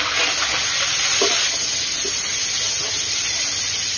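A pot of freshwater basket clams (hến) at a rolling boil: a steady, bright hiss of boiling water and steam as the clams are stirred and scooped, with a couple of soft knocks.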